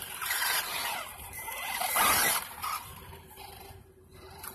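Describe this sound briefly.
Small electric RC truck's motor and drivetrain whining up in pitch again and again as it accelerates, broken by a few louder, harsh bursts.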